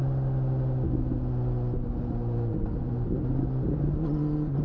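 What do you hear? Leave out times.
BMW S1000RR inline-four engine through an Akrapovic exhaust, heard from onboard.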